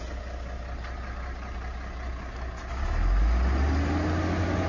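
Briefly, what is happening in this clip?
Shantui bulldozer's diesel engine running with a steady note.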